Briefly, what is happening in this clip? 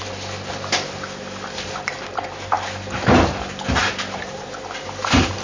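A dog eating out of a bowl on a tiled floor.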